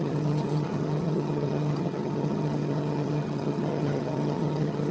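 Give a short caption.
Kintetsu 1259 series electric train running between stations: a steady rumble of wheels on rail with faint whining tones from its Hitachi GTO-VVVF drive.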